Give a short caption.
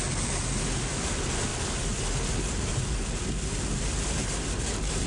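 Hurricane Idalia's wind and driving rain buffeting a moving car, heard from inside the cabin as a steady, even rushing noise with the deep rumble of the car on the wet highway. These are rough conditions as the hurricane's inner core comes in.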